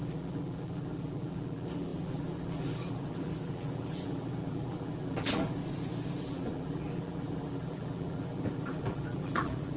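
A few sharp clicks and knocks of kitchen handling, such as cupboard doors, over a steady low hum. The loudest knock comes about halfway through and another near the end.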